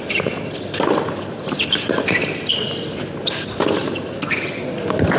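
A tennis rally on a hard court: sharp pops of racket strings hitting the ball and ball bounces, a second or so apart, with short high squeaks of tennis shoes on the court between the shots.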